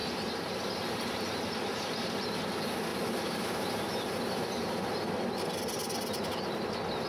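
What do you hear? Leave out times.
Strong wind rushing steadily, swelling a little now and then.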